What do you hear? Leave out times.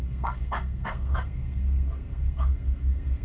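Newborn puppies squeaking.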